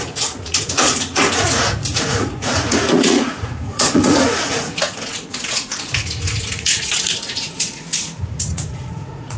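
Handling noises from a new fridge's freezer compartment: a run of rustles, scrapes and knocks as something small is taken out and handled, with the loudest knock about three seconds in and sparser, fainter sounds in the second half.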